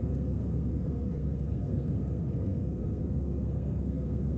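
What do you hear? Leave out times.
Steady low cabin rumble of an Airbus A320 climbing just after takeoff: engine noise and airflow heard from inside the cabin, even and unchanging.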